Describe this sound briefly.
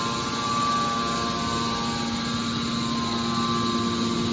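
Hydraulic power unit of a horizontal scrap steel baler, an electric motor driving the hydraulic pump, running with a steady hum and whine.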